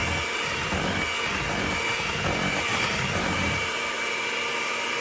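Electric hand mixer running steadily, its beaters churning cake batter in a bowl. The motor is very loud, with a steady high whine over the noise of the motor.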